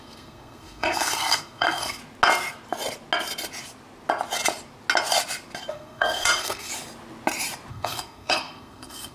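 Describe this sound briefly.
Wooden spoon scraping and tapping inside a stainless steel saucepan, scooping out cooked, drained barley flakes in short irregular strokes.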